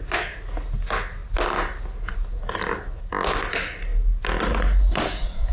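Rustling and soft scattered knocks of a person shifting their weight on a yoga mat, moving from kneeling onto hands and knees and then sinking back into child's pose, with clothing brushing.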